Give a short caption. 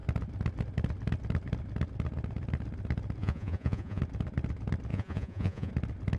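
Harley-Davidson Forty-Eight's air-cooled V-twin through loud Vance & Hines exhausts, running at low revs with a quick, even pulsing beat.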